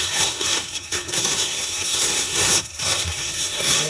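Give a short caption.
Crumpled aluminium foil crinkling and rustling as hands peel back its layers in a steady run of crackles.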